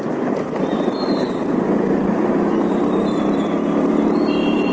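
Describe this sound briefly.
Honda Dio scooter's single-cylinder engine running as it pulls away and rides along a town road, under steady road and wind noise.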